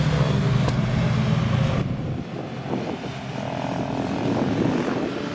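Motorcycle engines on a race circuit: one bike runs past close by with a steady drone that sags slightly in pitch, then, after an abrupt change about one and a half seconds in, several bikes rev up and down through a corner, swelling louder before easing off near the end.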